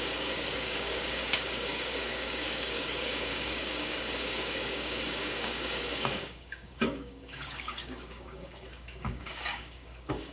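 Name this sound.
water tap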